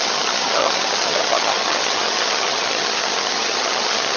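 Steady rushing of flowing water, an even hiss with little low end.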